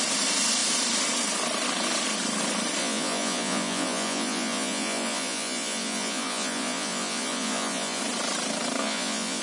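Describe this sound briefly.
Eurocopter EC135 helicopter's rotors and twin turbines at takeoff power as it lifts off, hovers low and climbs away. The rotor noise is loud and steady.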